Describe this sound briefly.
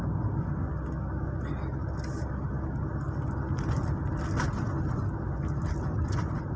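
Car driving, heard from inside the cabin: a steady rumble of engine and tyres on a rough road surface, with a few short clicks and ticks now and then.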